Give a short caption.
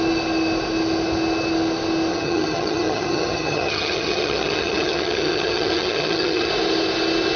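Carpet extraction cleaner's vacuum motor running steadily with a constant whine over a hiss.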